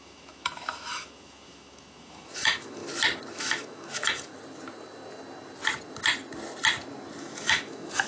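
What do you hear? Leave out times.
A knife cutting apples on a wooden cutting board.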